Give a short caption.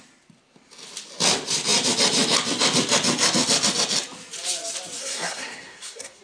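Hand plasterboard saw cutting through plasterboard in two runs of quick back-and-forth strokes.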